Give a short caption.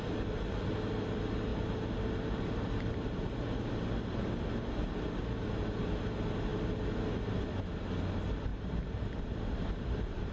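Steady road noise inside a moving car: low tyre and engine rumble, with a faint whine that comes and goes.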